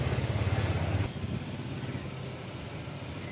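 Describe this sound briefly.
A motor vehicle's engine running steadily and growing louder.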